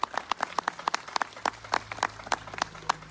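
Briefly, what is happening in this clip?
Audience applauding, with many separate hand claps heard distinctly at an uneven rhythm.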